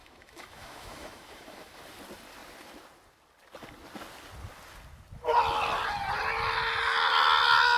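Sea water sloshing and splashing as a man wades in and dives under, then, about five and a half seconds in, a man's long, loud yell held on one pitch.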